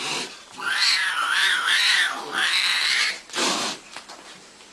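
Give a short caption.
An angry domestic cat yowling in a threat display.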